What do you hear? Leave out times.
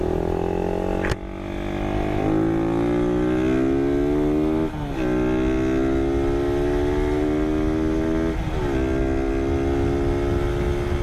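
Suzuki Raider 150 motorcycle engine under way, first running steadily.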